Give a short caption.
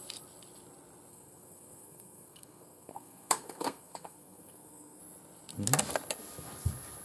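Hard plastic parts of a model aircraft toy being handled and pulled apart by hand.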